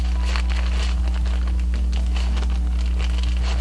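A plastic bag of brown sugar crinkling and rustling in irregular bursts as hands scoop the sugar and pack it into a measuring cup, over a steady low electrical hum.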